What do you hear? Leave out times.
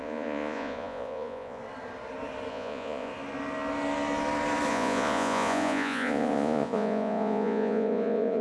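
Peugeot 208 VTi R2 rally car's 1.6-litre naturally aspirated four-cylinder engine revving hard at full throttle, its pitch climbing and dropping again and again through gear changes and lifts.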